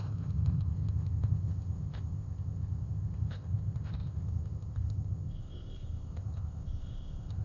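Night insects trilling steadily in one high, continuous band, over a steady low rumble, with scattered light clicks and two short high chirps about five and a half and six and a half seconds in.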